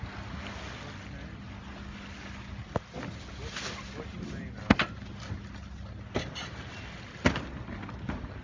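Soft wash of water and wind around a J105 sailboat running downwind under spinnaker in light air, over a steady low hum. A few sharp knocks break through, the loudest about halfway in.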